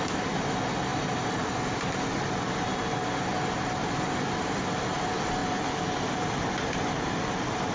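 Steady whir of a mechanical fan, with a faint steady high tone through most of it and a few faint clicks.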